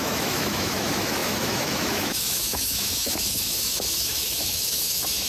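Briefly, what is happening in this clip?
Steady rush of flowing stream water.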